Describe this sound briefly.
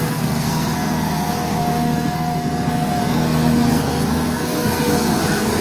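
SDLG crawler excavator's diesel engine running steadily under working load while the machine levels soil, with brief whining tones coming and going.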